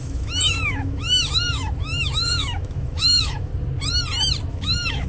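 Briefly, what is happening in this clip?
A newborn kitten mewing over and over in short, high-pitched squeaks, a little after its birth.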